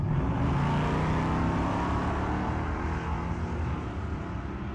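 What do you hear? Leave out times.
Drag cars' engines at full throttle: first an engine note rising as a car launches and pulls away.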